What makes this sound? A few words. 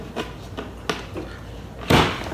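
knock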